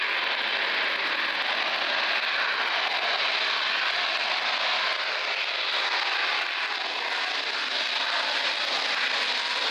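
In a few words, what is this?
jet engine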